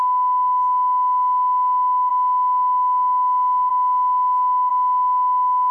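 Broadcast line-up test tone: one steady, unwavering pure tone, cutting off just after the end. It alternates with a spoken ident on the programme-sound feed, marking the feed as live while proceedings are paused.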